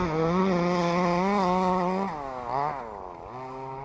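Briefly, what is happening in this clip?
Redcat Rampage XB RC buggy's small two-stroke gas engine, fitted with its stock pipe, revving up and falling back again and again as the buggy is driven hard.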